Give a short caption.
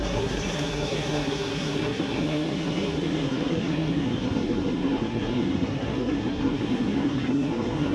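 Several race car engines running together on the circuit, a continuous overlapping drone whose pitches shift up and down.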